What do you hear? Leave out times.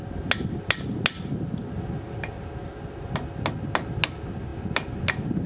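Hammer blows on a steel drift set against the pulley hub of a seized 1969 Cadillac Eldorado air-conditioning compressor held in a vise, driving to free the pulley. About a dozen sharp metallic strikes at uneven intervals, several in quick runs of two or three, over a steady low drone.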